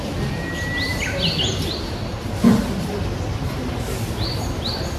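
Songbirds singing over a steady outdoor background: one long held whistle that breaks into a quick, twisting high flourish about a second in, then short rising chirps near the end. A single dull thump just before the middle is the loudest sound.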